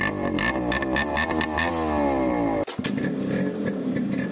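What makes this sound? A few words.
motorcycle engine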